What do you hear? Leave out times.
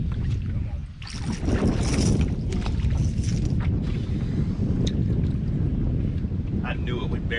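Wind buffeting the microphone as a steady low rumble.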